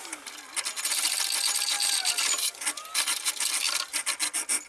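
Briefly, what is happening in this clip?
Chain hoist lifting a load.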